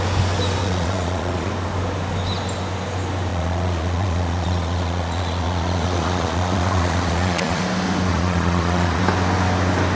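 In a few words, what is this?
vehicle engine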